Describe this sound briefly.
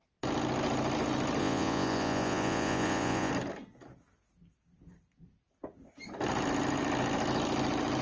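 Singer Quantum computerized sewing machine stitching a side seam.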